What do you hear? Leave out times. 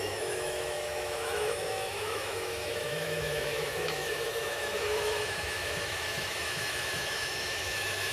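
Electric drive motors and gearboxes of Huina radio-controlled construction models, a wheel loader and a tracked excavator, whining steadily as they drive and work the dirt.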